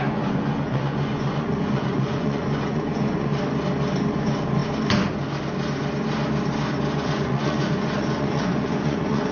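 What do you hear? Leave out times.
A three-roll section bending machine running under power as it rolls a steel flat bar into a ring.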